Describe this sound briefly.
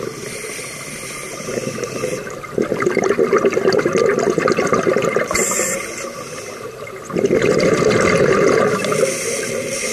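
A scuba diver's regulator breathing, heard underwater.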